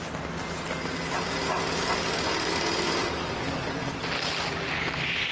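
A steady low mechanical hum throughout. About four seconds in, skis hit and slide along a snow-covered metal box, giving two loud hissing scrapes as snow sprays off.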